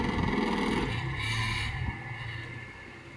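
A Toyota sedan's engine running at low speed as the car creeps through a parking manoeuvre. The low rumble fades about two seconds in.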